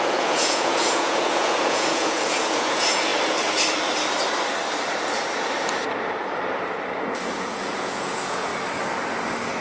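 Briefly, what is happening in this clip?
After a short opening sound, an Alstom metro train runs along the track with a steady rumble and a run of wheel clicks over rail joints.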